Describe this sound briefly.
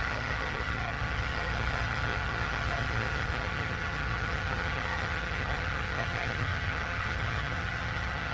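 A large engine running steadily at idle with a low, even throb.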